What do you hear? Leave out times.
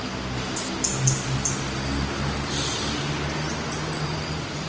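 Background wildlife.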